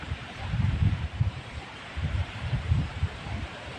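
Wind buffeting the microphone in irregular low rumbling gusts, over a steady hiss of rough surf breaking on the shore.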